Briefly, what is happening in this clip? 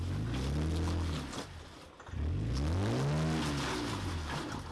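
Toyota Tacoma engine revving up and down in several bursts.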